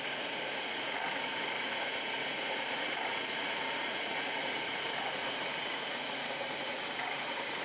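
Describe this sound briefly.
Elektrokovina 0.75 kW electric motor driving a screw oil press through a worm-drive gearbox, running with a steady hum and whir.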